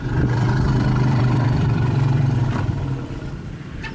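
African elephant rumble: a long, low, steady call that swells in over the first half second, holds for about three seconds, then fades away.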